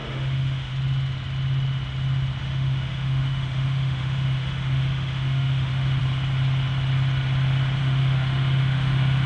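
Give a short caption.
Large articulated farm tractor's diesel engine running steadily.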